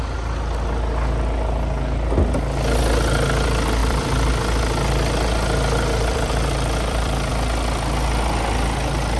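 Kia Sorento's 2.2-litre CRDi four-cylinder turbo-diesel idling steadily and evenly, with no unusual noises. A light thump comes about two and a half seconds in as the bonnet is raised, and after it the engine is heard more clearly.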